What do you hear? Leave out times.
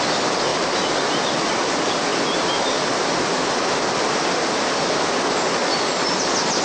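River water running fast over stones in shallow rapids, a steady rushing sound.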